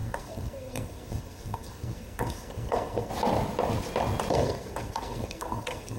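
Table tennis ball clicking off paddles and the table: a few scattered taps at first, then a quick rally of clicks about three a second, the loudest about two-thirds of the way through.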